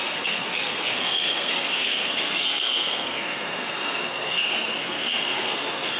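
Forest insects buzzing in a steady high drone, with short high chirps coming on and off every half second to a second.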